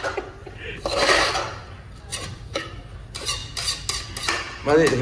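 A spoon clinking, knocking and scraping against the inside of an aluminium pressure cooker as onions are stirred and turned over in it: a run of irregular clinks, with a longer scrape about half a second in.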